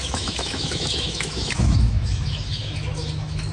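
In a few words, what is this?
rooster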